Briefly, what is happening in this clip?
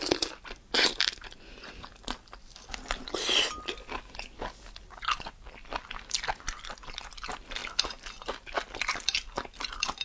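Close-miked eating: shell cracking and peeling off large raw tiger prawns and the meat being chewed, a steady run of small crackles, clicks and wet mouth sounds.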